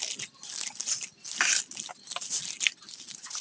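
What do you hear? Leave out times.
A hand mixing and squeezing thick, coarse ground masoor dal paste in a steel bowl, giving an irregular run of short squelching, scraping sounds as the fingers work the paste against the bowl.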